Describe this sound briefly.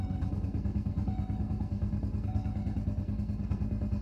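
A cammed Chevy Silverado's LS V8 is cranked. It fires and dies a few times.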